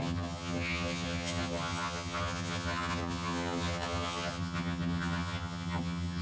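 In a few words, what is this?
small engine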